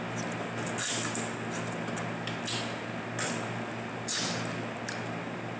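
A person eating fish and vegetables with their fingers, with a handful of short, wet lip-and-finger smacks while chewing, over a steady low hum.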